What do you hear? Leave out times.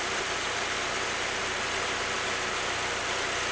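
2008 Saab 9-3's 2.0-litre turbocharged four-cylinder engine idling steadily, heard close up in the open engine bay.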